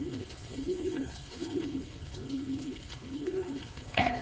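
A bird giving a series of about six low, soft calls, then a louder, harsher call near the end.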